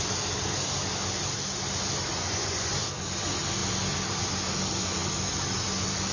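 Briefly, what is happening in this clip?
Gravity-feed paint spray gun hissing steadily as it lays a coat of sealer, over a low steady hum.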